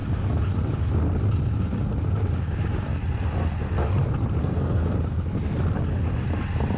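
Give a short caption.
Airflow over the glider-mounted camera's microphone during hang glider flight: a loud, steady wind rush, heaviest in the low end.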